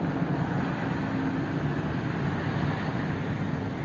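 Steady low rumble and hiss of distant city traffic, with a faint hum that fades out in the first half.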